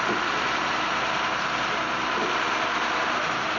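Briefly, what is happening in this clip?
Heavy diesel machinery, a mobile crane and a front-end loader, running steadily.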